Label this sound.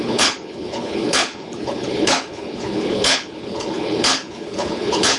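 hammer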